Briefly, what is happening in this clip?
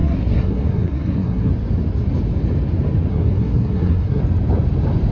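Freight train cars of boxcars, tank cars and covered hoppers rolling past: a steady noise of steel wheels on rail, with a few knocks as the cars go by.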